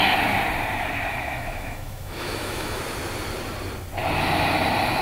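A person breathing deeply and audibly: a long breath out, a quieter breath in from about two seconds in, then another stronger breath from about four seconds in.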